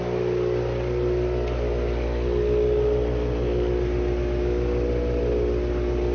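Subaru WRX's turbocharged flat-four engine idling steadily shortly after a cold start, heard near the exhaust.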